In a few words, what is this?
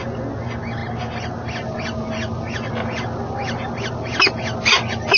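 falcon chicks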